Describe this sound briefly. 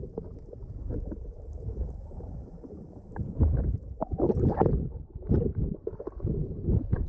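Muffled underwater rumble and gurgling of water moving around a camera carried through the sea while snorkeling.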